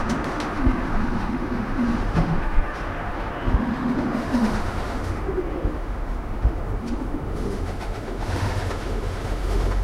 Halit Al Dir St, Nazareth, Israel - Pigeon fight
Flock of pigeons ruffling their wings trying not to slip off of wet plywood
מחוז הצפון, ישראל